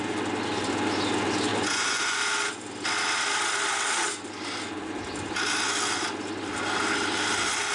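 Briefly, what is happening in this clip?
Parting tool cutting into a spinning wooden spindle on a GMC ML100 wood lathe: a rough scraping hiss, broken by several short pauses, with the lathe's motor running steadily underneath.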